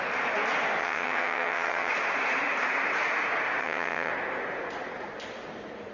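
Spectators applauding, a sudden burst of clapping that holds for about four seconds and then dies away. Two sharp clicks of a table tennis ball come near the end.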